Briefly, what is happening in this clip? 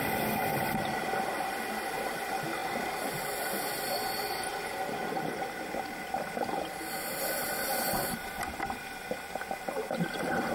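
Scuba diver breathing through a regulator underwater.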